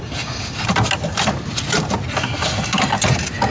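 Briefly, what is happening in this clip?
Scattered metallic clinks, knocks and scrapes as a stuck alternator is pried and worked loose from its mounting in a car's engine bay.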